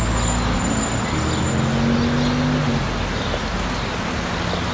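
Outdoor street ambience: a low, steady rumble of traffic. A couple of low held tones fade out about halfway through.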